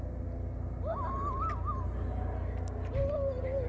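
A young child's drawn-out, wavering vocal sounds: a high one held for about a second, then a lower one starting near the end. Under them runs a steady low rumble.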